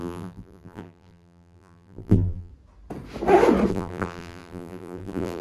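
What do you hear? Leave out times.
Unpacking noise: rustling and a few knocks as the accessory kit is taken out of its shipping bag.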